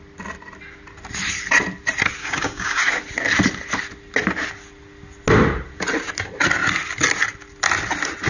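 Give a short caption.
Cardboard box and paper packaging being handled and opened: a knife cutting the box's seal.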